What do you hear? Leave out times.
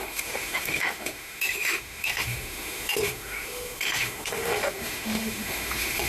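A slotted metal spoon scraping and clanking against the sides and bottom of a metal pressure cooker as meat, onions and tomatoes are stirred, in sharp strokes at irregular intervals, with the food sizzling in hot oil underneath.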